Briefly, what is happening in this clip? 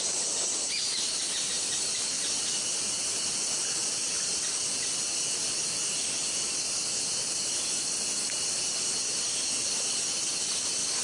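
Steady high-pitched drone of a rainforest insect chorus. It steps up and down in level a few times, and there are a couple of faint clicks.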